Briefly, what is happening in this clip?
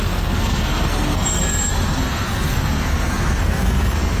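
Steady road traffic noise, a continuous low rumble with hiss over it.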